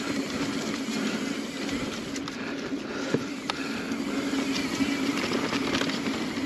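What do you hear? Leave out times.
Mountain bike rolling along a dirt singletrack trail: tyre noise on dirt and leaves with frequent knocks and rattles from the bike over bumps, over a steady low buzz.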